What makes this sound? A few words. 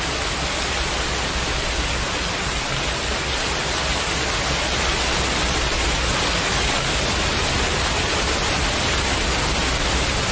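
rain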